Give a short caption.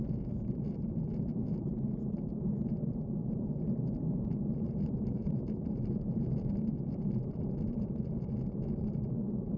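Steady wind rumble on a bike-mounted camera's microphone with road noise from riding along at speed.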